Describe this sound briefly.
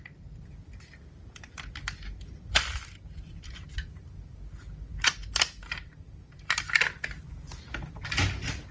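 Die-cast metal toy cars and their packaging being handled.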